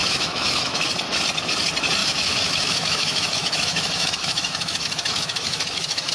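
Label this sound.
aircraft engine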